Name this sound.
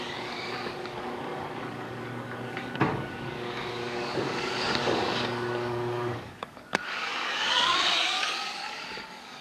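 RC car motor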